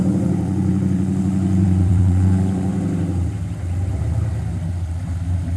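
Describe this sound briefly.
Off-road buggy's engine running under load as it works over a small rock ledge.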